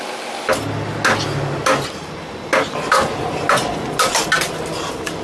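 A hand tool chopping into a large log: about ten sharp, ringing strikes at irregular intervals of roughly half a second, over a low steady hum.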